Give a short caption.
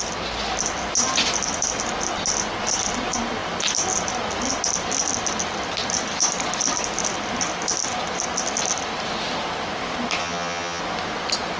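Ragdoll cat playing with a fluffy cat-teaser toy.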